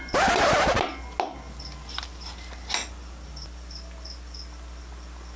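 A hammer handle taps a piston down through a ring compressor into the cylinder bore of a Mazda Miata VVT engine block: a short scrape, then two sharp taps about a second and a half apart. Faint cricket chirping and a low hum run underneath.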